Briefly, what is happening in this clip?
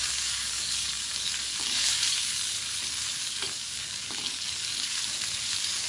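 Pointed gourd (potol) pieces frying in mustard oil in an aluminium kadai, a steady sizzling hiss. A metal spatula scrapes and knocks against the pan a few times.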